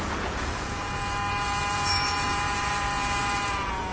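Electric motor whine of a Segway personal transporter: a steady high whine that glides down in pitch near the end as it slows, over low street rumble.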